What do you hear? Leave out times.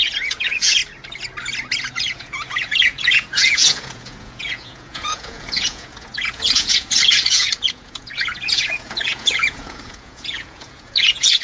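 Budgerigars chattering in a fast, near-continuous stream of high chirps, warbles and squawks with brief pauses: the budgie mating chatter played to bring budgies into breeding condition.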